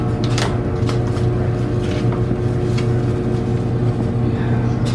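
A steady low electrical hum, as of a household appliance or fan motor, with a few faint short clicks and handling noises.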